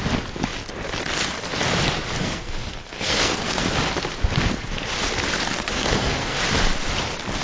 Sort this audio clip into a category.
Sound effects > Human sounds and actions